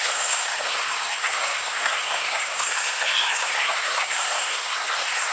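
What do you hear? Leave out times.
Stream water trickling and running steadily.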